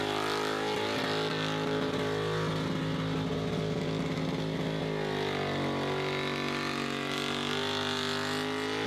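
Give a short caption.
A car's engine held at high revs through a long tyre-smoking burnout.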